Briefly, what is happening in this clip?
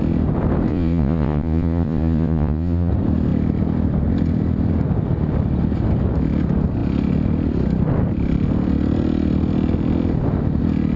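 Four-stroke 250 cc motocross bike engine heard close from the onboard camera, its revs rising and falling with the throttle as it rides over a dirt trail, with occasional knocks from the bumps.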